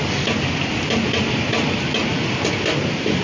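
A cat eating rice from a foam takeaway tray: irregular clicks of chewing and mouthing the food, two or three a second, over a steady background hiss.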